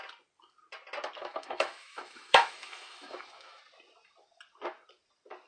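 Hinged lid of an electric tortilla press being brought down on a ball of corn dough: some clattering, then one sharp knock about two seconds in as the lid presses down, followed by a short hiss from the dough flattening on the hot plate, and a couple of light knocks near the end as the lid is lifted.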